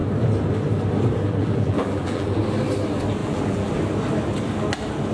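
Gas stove burner burning with a steady, loud rush under an idli steamer, with a couple of sharp metal clicks from utensils, one about two seconds in and one near the end.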